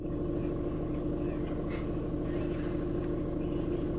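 Car engine idling steadily, heard from inside the cabin.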